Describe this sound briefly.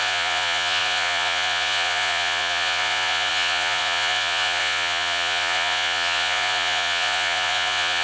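A steady, unchanging mechanical whirring hum with a few constant tones, like a small motor running.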